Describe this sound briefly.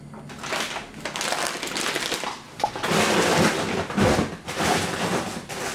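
Plastic bag crinkling and rustling in bursts as it is handled and frozen shrimp are tipped out of it into a glass bowl of water. The bursts come in three stretches with quieter gaps between.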